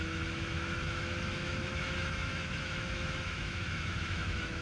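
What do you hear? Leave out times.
Motorcycle engine running steadily at cruising speed, its note drifting slowly up and down with road speed, over a steady rush of wind and road noise heard from the rider's seat.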